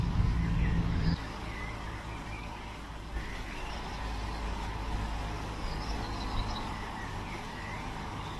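Songbirds chirping and trilling in short phrases over a faint low background. A loud low rumble at the start cuts off abruptly about a second in.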